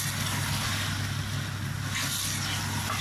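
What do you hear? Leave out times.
A wooden spoon stirring rice through a frying meat curry in a metal pot: scraping, with scattered light clacks against the pot, over a steady sizzling hiss and a steady low hum.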